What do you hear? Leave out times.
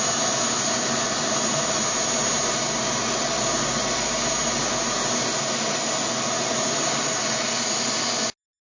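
Shop vacuum running steadily with a high whine, its hose in the dryer's lint-trap opening sucking out lint.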